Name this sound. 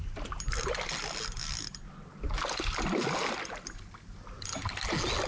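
fish splashing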